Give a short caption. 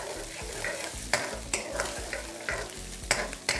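Onions and green beans sizzling in hot oil in a wok, stirred with a spatula that scrapes and taps against the pan.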